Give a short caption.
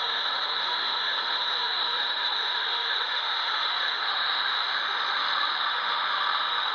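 Model BR Class 33 diesel locomotive running along layout track, giving a steady engine-like hum with a high whine over it.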